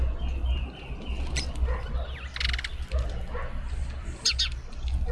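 Small garden birds chirping at a feeder, one giving a quick rattling call about two and a half seconds in, while a dog barks a few times in the background over a low steady rumble.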